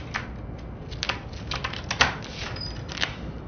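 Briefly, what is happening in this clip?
Metal clicks and rattles of a door chain lock being handled at a front door.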